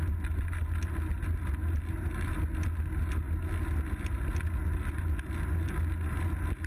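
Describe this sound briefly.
Steady, loud low rumble of wind and road vibration picked up by a seat-post-mounted GoPro Hero 2 on a bicycle riding along a paved road.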